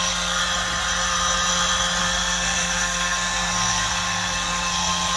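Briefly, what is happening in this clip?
Small hand-held electric mini blower running steadily with a motor whine, pushing air through a thin metal nozzle over wet acrylic paint.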